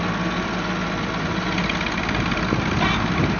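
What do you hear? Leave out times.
Diesel engines of a JCB 3DX backhoe loader and Massey Ferguson tractors running steadily while the backhoe digs and loads soil.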